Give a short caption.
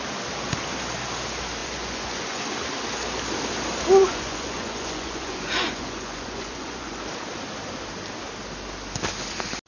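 A steady outdoor rushing noise.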